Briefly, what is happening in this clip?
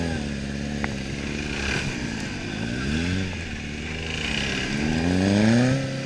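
Suzuki DR-Z400SM's single-cylinder four-stroke engine revving up sharply and dropping back several times, with steadier running between the throttle bursts, heard from on board the bike.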